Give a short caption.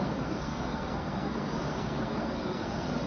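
Steady low background rumble of the room, with a few faint scratchy strokes of a marker being drawn across a whiteboard.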